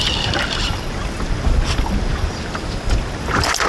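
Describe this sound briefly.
Wind rumbling on the microphone.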